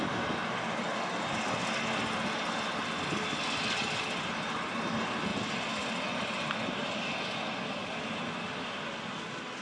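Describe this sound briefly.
Heavy diesel farm machinery running steadily. A tractor pulling a silage dumper trailer passes close, and a Claas Jaguar 970 self-propelled forage harvester chops maize and blows it into the trailer.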